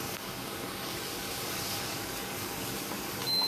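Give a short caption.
Steady whirring noise of a kitchen appliance running.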